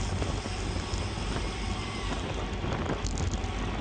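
Steady wind rush buffeting a bike-mounted action camera's microphone while riding in a pack of road bikes at racing speed, with the road noise of the tyres beneath it.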